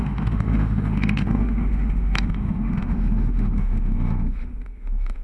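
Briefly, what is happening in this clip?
Polaris quad's engine running under way, its pitch shifting up and down with the throttle.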